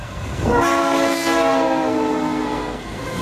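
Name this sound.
train horn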